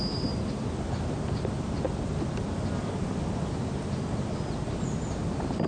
Grenzdorf, Ramin, Deutschland - sound of grenzdorf
A little impression of the nature sounds in Grenzdorf, a little village next to the polish-german border. Birds, insects, the wind just doin their thing in this peaceful landscape, far away from the hectics and the chaos of this world...